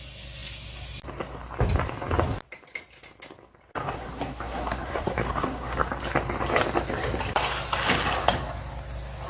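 Utensil clicking and scraping against a frying pan in which a monkfish head is simmering in a little bubbling water. There is a short near-silent break about two and a half seconds in.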